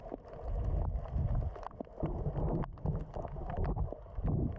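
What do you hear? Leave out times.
Muffled underwater sound of sea water moving around a submerged camera in shallow water: a low sloshing rumble scattered with sharp clicks and crackles.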